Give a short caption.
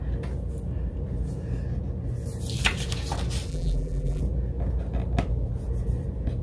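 Soft rustling and rubbing of paper planner pages being handled and smoothed by hand on a cutting mat.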